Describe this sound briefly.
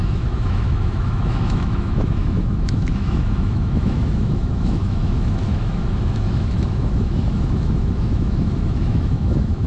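Steady low rumble of wind buffeting the microphone, mixed with bicycle tyres rolling on an asphalt road.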